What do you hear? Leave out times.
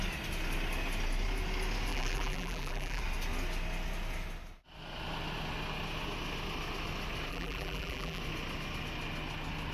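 Volvo FH16 750's 16-litre straight-six diesel engine running at low speed.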